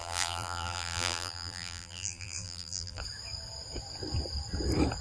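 Forest ambience led by a steady high-pitched insect drone, with a brief bird-like chirp about two seconds in and scattered soft clicks and rustles. A sharp click comes near the end.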